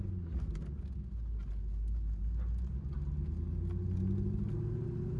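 Cammed C5 Corvette's 5.7-litre V8 rumbling, heard from inside the cabin, its pitch rising and falling with the revs.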